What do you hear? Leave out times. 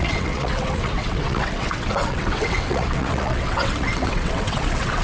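Wind buffeting the microphone over water lapping against the breakwater rocks, with a few light clicks scattered through it.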